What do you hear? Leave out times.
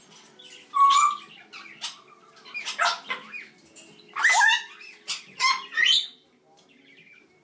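Red-headed amazon parrot squawking loudly over and over in short, sharp calls that swoop up and down in pitch.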